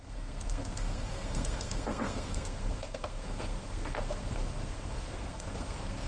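A few scattered clicks of a computer keyboard and mouse over a steady background hiss with a low hum.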